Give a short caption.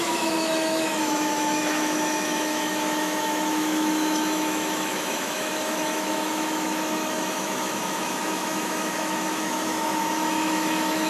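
Forklift hydraulic pump whining steadily as it powers a rotator attachment turning the forks.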